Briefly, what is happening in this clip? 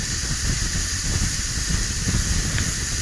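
Water rushing and spraying off a Windrider 17 trimaran's outrigger float under sail, a steady hiss with wind buffeting the microphone.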